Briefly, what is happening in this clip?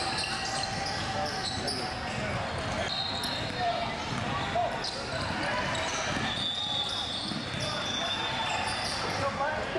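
Basketball being dribbled on a hardwood gym floor during play, among the shouts and chatter of players and spectators, echoing in a large hall.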